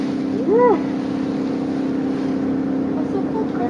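A steady low motor drone, like a distant engine, runs throughout. About a second in, a single short voiced call rises and falls in pitch, the loudest moment.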